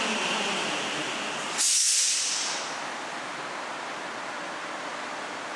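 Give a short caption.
An M100-series Helsinki Metro train pulls in and brakes to a stop.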